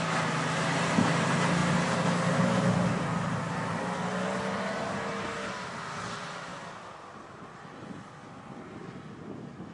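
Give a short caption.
Nissan Patrol off-roader's engine revving hard under load as it climbs a muddy slope. It comes in two spells of revving with the pitch rising and falling, and a brief break in between.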